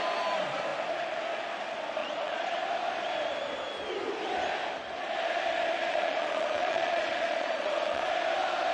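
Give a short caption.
Football stadium crowd chanting and singing together, a steady mass of voices carrying a wavering tune.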